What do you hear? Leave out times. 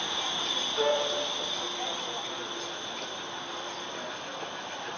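Manchester Metrolink Bombardier M5000 trams running past close by on street track, a coupled pair rolling slowly alongside. A steady rumble with high-pitched whining tones over it.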